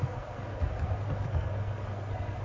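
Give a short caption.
A steady low hum of background noise, with scattered clicks of keys typed on a computer keyboard.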